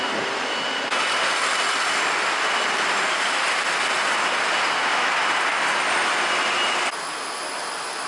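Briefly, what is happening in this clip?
Steady city road traffic heard from above: cars, buses and scooters running along a busy street.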